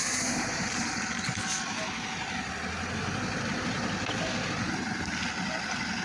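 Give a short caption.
Heavy diesel engines of a truck and a mobile crane running steadily.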